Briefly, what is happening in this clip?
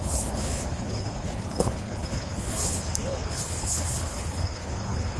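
Insects chirping in a steady, evenly pulsing high pattern over a low rumble.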